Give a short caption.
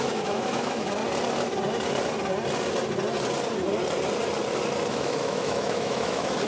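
Motorcycle engine running loud at high revs, its pitch wavering up and down slightly.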